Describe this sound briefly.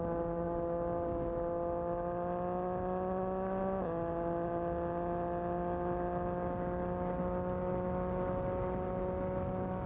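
Yamaha MT-09's three-cylinder engine through a Yoshimura R55 slip-on exhaust, pulling under way.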